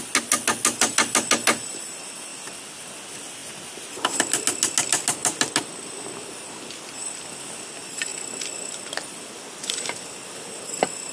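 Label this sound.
hammering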